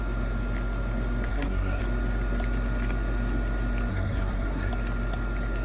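A cat chewing dried sardines (niboshi): small, scattered crunches and clicks, over a steady low hum with a faint high whine.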